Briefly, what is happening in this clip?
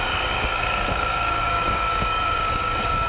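BMW R 1200 GS boxer-twin engine running at road speed, with heavy wind rumble on the microphone.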